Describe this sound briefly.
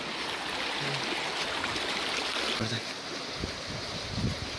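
Shallow rocky stream running, a steady rush of water.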